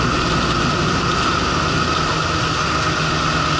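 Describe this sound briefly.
Shuttle bus engine running under way, heard from inside the cabin, its pitch rising and falling as the bus accelerates and changes gear. A steady whine runs through it.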